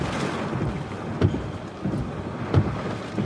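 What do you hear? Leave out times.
Heavy rain pouring down, with wind buffeting the microphone.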